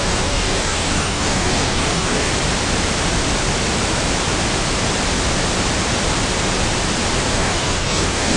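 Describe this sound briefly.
Loud, steady hiss of even noise, like static, with no other sound and no change.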